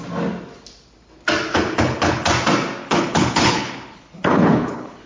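Glazier points being tapped into an old wooden window sash with a small tool to hold the new glass: a quick run of about a dozen light taps, about five a second, then one louder knock near the end.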